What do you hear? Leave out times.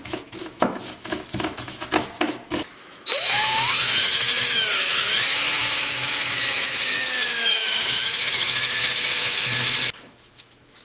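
Steel wool scrubbing loosened black rust off an electrolysis-cleaned steel hammer head, in a run of quick rubbing strokes.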